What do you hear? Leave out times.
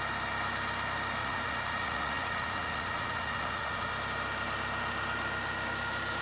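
Yanmar CT-65 crawler tractor's diesel engine idling steadily.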